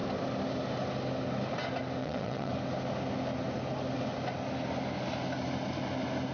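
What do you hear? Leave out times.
Komatsu tracked log processor's diesel engine running steadily under hydraulic load as its processing head grips and feeds a log.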